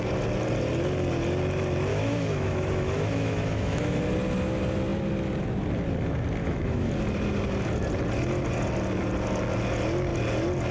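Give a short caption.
Winged 410 sprint car's V8 engine at racing speed on a dirt oval, heard from on board the car.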